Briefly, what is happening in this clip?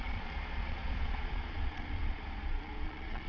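Snowmobile engine running under way along a packed snow trail, heard close up with wind on the microphone.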